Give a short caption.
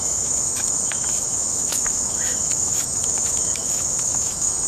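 Night chorus of crickets: a steady high trill, with a fainter chirping that pulses on and off beneath it. Occasional sharp pops and clicks come from the wood fire.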